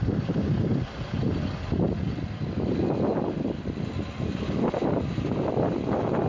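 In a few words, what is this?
truck engine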